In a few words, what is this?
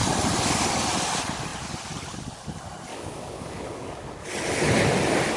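waves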